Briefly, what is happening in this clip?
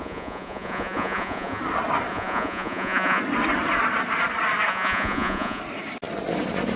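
Fixed-wing display aircraft flying past with engines running. The sound is loud and continuous.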